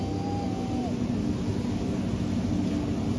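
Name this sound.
jet ski engine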